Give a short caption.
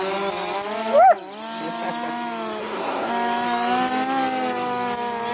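DJI Phantom 4 quadcopter's motors and propellers buzzing, with a steady high whine above. The pitch wanders as the motors speed up and slow.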